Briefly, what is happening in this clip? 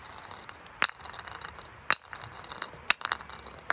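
Glass clinking against glass.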